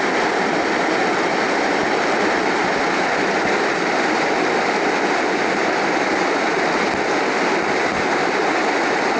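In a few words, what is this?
waterfall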